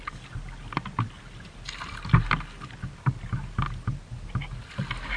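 Kayak being paddled: irregular splashes and light knocks from the paddle on the water and the hull, with one sharp knock right at the start.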